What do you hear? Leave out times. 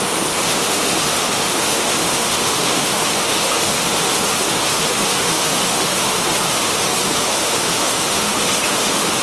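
Steady rain, an even hiss of falling drops with fine, scattered patter.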